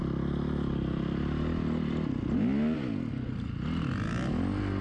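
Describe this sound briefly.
Dirt bike engine running hard, its note holding fairly steady with small dips for most of the time.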